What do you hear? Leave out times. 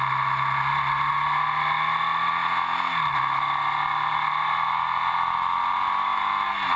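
Ducati Sport 1000's air-cooled L-twin engine running under way on the road. Its pitch swells and dips a few times as the throttle and gears change, over a steady rush of noise.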